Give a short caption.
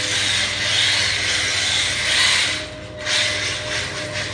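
HSP 1:10 4WD brushed electric drift car driving on a tile floor: its brushed motor and drivetrain run on and off with the throttle while the hard drift tyres slide across the tile.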